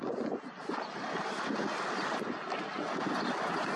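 Wind buffeting the microphone, with small waves washing over a shallow tidal sandbar.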